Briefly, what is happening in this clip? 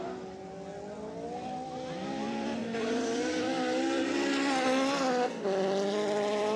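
Engines of lowered VW Beetle-bodied autocross racers revving hard on a dirt track, their pitch climbing and dropping again and again as they accelerate and change gear.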